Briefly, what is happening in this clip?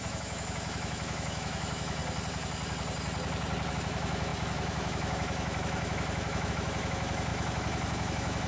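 Band sawmill running, its blade sawing lengthwise through a large, hard log: a loud, steady mechanical drone with a high hiss from the cut.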